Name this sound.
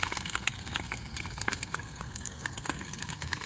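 bonfire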